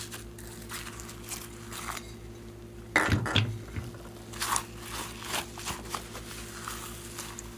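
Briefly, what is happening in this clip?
Hands squeezing and stretching glossy slime mixed with glitter and sequins: a steady run of small crackling, popping clicks.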